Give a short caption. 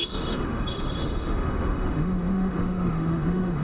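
Riding a Yamaha R15 V4 motorcycle through town traffic: a steady rush of wind and engine noise.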